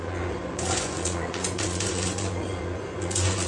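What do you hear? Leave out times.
Stick (covered-electrode) arc welding on a truck cab's sheet-steel floor panel.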